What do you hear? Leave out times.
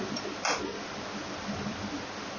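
Computer keyboard being typed on: scattered key clicks in short, irregular runs with pauses between them.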